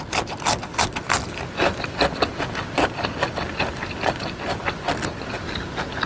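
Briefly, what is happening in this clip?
Close-miked chewing of a mouthful dipped in chili sauce.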